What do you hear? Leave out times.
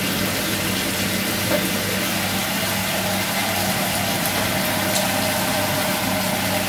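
Chicken livers sizzling in a frying pan on a gas burner, a steady sizzle throughout.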